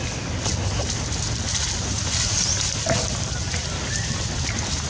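Dry leaf litter rustling and crackling as baby macaques clamber about on it, with a brief squeak about three seconds in, over a steady high hiss.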